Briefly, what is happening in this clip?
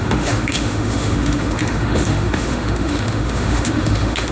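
A spatula stirring watery beans and tomato gravy in a pan, just thinned with a cup of water: soft wet squishing with scattered light clicks of the spatula against the pan.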